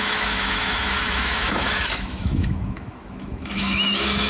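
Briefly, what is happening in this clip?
Cordless drill with a twist bit boring pilot holes through a uPVC window frame: two steady runs.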